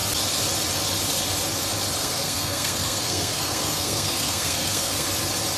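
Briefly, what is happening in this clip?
Sliced pork sausage frying in oil in a wok: a steady, even sizzle.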